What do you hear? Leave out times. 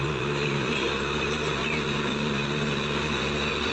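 Kubota M6040SU tractor's four-cylinder diesel engine running steadily under load while pulling a rotavator through deep mud, its note shifting slightly a few times.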